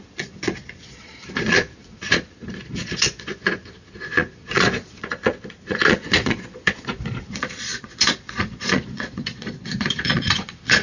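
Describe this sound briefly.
AR-15 upper receiver parts handled during reassembly: irregular metal clicks and sliding scrapes as the bolt carrier and charging handle are worked into the receiver.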